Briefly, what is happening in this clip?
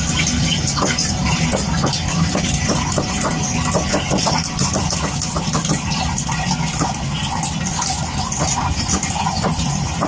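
Cleaver slicing red and green chillies on a wooden chopping board.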